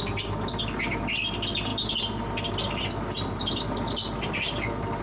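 Kubota KX71-3 mini excavator tracking forward, its diesel engine running steadily under repeated, irregular squeaking and creaking from the rubber tracks and undercarriage. This is the noise left after the roller repairs, coming mainly from the left track, which the owner thinks could be the front idler or track pieces worn down to the metal.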